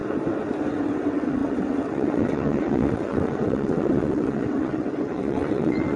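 Steady riding noise of an e-bike rolling along a paved street: tyres and moving air, with a faint steady tone underneath.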